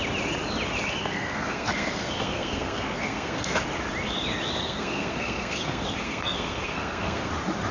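Steady outdoor background noise with many short, quick chirps from small birds, and a couple of sharp clicks about three and a half and six and a half seconds in.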